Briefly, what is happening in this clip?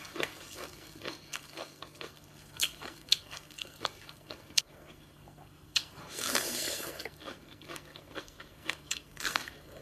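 Close-miked eating sounds: chewing and crunchy bites of raw red bell pepper.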